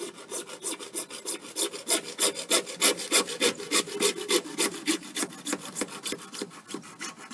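Hand saw cutting through a piece of pipe in quick back-and-forth strokes, several a second, the strokes growing louder towards the middle and stopping just before the end.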